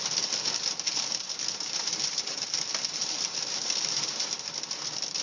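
Hail and rain drumming on a vehicle's roof and windshield, heard from inside the cabin: a steady, dense clatter of small hits.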